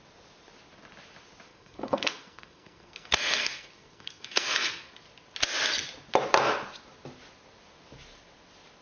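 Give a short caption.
Hand-squeezed staple gun firing staples through upholstery fabric into a wooden seat base.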